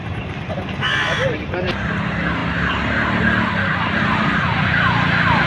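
Outdoor roadside ambience: a bird repeating short falling chirps several times a second over a low, steady traffic hum, with faint voices.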